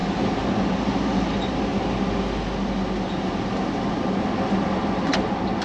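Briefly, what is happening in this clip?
Steady engine and road noise of a vehicle driving.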